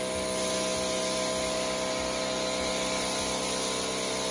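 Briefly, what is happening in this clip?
Sun Joe pressure washer running steadily, its motor and pump giving a constant hum under the hiss of a foam cannon spraying soapy foam.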